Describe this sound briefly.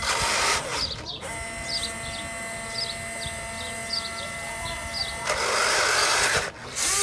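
Small electric motors and gears of a radio-controlled model excavator whirring in several bursts that start and stop, over a steady pitched whine. Small birds chirp in the background.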